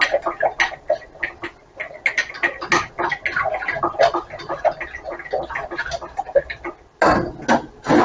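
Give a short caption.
Whisk beating a thick, creamy soup base in a nonstick pot, a fast irregular ticking and clicking with a few short pauses, as milk is worked into the base cup by cup.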